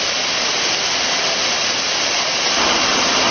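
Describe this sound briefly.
City street traffic with buses running along the avenue: a steady noise of engines and tyres.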